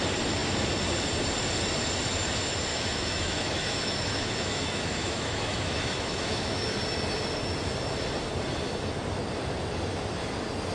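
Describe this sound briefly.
Freight train rolling past, a steady rumble of wheels on rail with thin high-pitched squeals from the steel wheels. The sound eases off slowly.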